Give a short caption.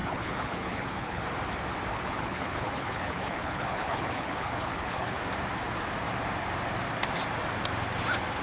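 Outdoor ambience.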